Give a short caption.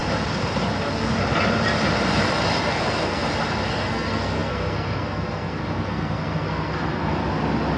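Hitachi 350 demolition excavator's six-cylinder Isuzu diesel running steadily under hydraulic load, with the crunch and clatter of concrete rubble as the demolition jaw breaks the building wall.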